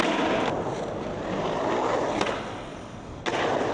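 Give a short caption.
Skateboard wheels rolling on a concrete bowl, the rumble swelling and fading as the skater carves back and forth.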